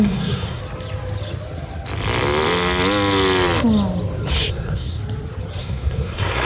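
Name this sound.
vocal call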